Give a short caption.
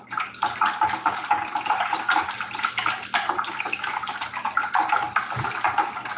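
Whisk beating a thin liquid mix of milk, eggs, yeast and sugar in a glass bowl: a rapid, steady sloshing and swishing.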